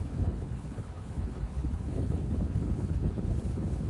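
Felt duster rubbing across a chalk blackboard in repeated, irregular wiping strokes, over a steady low rumble of wind-like noise on the microphone.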